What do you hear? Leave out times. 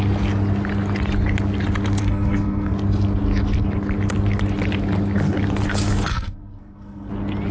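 Cats crunching dry kibble close up: a dense patter of small crunches and clicks over a steady low hum.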